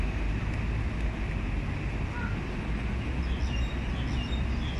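Steady low outdoor rumble, like wind on the microphone or distant traffic, with faint short high chirps over it in the second half.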